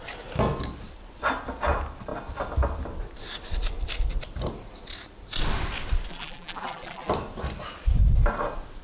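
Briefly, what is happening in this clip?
A kitchen knife cutting through peeled raw potatoes held in the hand, in short irregular strokes, with large chunks dropping into a stainless steel pot.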